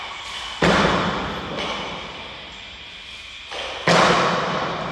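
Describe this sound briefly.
Loaded barbell with metal plates striking a wooden lifting platform.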